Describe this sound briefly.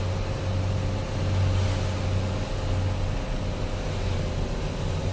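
Large vehicle's engine running steadily, heard from inside the cab while driving, with a deep low drone.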